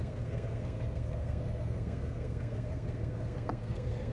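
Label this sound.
boat motor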